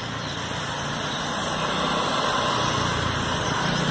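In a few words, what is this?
siren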